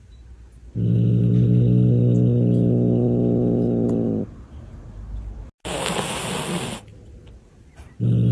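Frightened cat growling low and steady for about three seconds, then hissing once, briefly, then starting to growl again near the end. The growl and hiss are the sounds of a scared, defensive cat.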